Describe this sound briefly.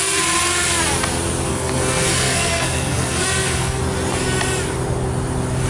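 Walkera F210 racing quadcopter's four brushless motors and propellers whining.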